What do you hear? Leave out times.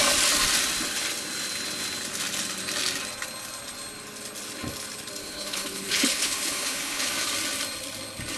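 Vacuum cleaner running with a steady motor whine, sucking up crunchy debris that rattles and clinks through the nozzle and hose. The crackle swells and fades several times.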